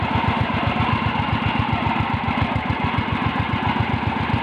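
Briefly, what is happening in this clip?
Small fishing boat's engine running steadily under way, with an even, rapid chugging, while the net is being set.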